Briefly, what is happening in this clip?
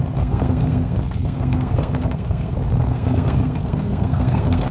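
Shopping cart rolling and rattling over a hard store floor, a dense low rumble with many small clicks and clinks running throughout.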